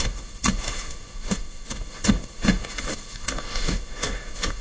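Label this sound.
ice knocking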